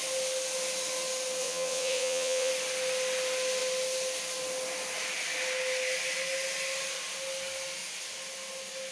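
An electric motor moving air runs steadily: a constant whine over a rushing hiss, easing a little toward the end.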